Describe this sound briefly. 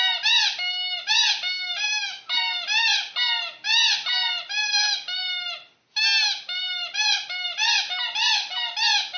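Yellow squeaky toys squeezed rapidly in both hands: a quick, unbroken string of short squeaks, each rising and falling in pitch, with a few brief pauses.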